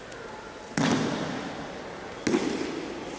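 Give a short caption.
Aikido breakfalls on tatami mats.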